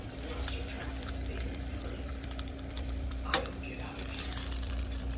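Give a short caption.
Smoked steaks searing in a hot cast iron skillet: a steady sizzle with scattered pops and crackles from the fat.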